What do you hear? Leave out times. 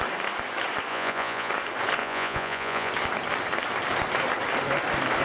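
Audience applauding steadily after the final dance.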